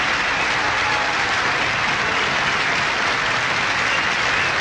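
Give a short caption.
Studio audience applauding steadily in a large banquet room.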